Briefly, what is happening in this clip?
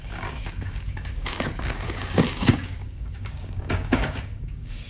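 Packed items being handled in a soft carry-on bag.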